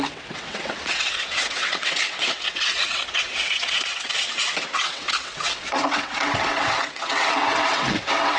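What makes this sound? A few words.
sander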